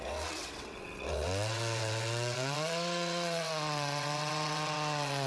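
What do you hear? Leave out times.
Husqvarna 353 two-stroke chainsaw cutting firewood logs at high revs in two long cuts, its engine speed sagging and climbing as the chain works through the wood.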